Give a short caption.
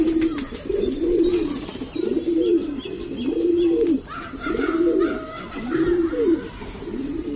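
Domestic pigeons cooing.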